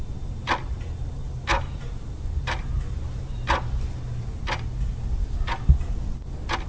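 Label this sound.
clock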